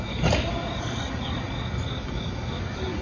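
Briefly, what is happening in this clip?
Platform ambience beside a stopped JR E235-1000 series electric train.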